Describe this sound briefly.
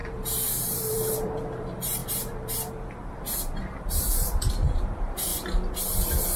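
Aerosol spray paint cans hissing in many short and longer bursts, starting and stopping as paint is sprayed onto a freight wagon's side.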